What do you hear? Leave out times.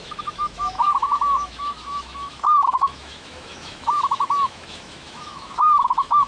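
Zebra dove (local perkutut) cooing in more than a dozen short phrases, each a rapid run of trilled, rolling coo notes, with brief pauses between phrases.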